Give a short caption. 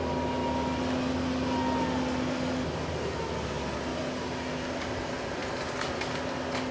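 Bobcat T770 compact track loader's diesel engine running steadily under load as it works a hydraulic tree-puller claw.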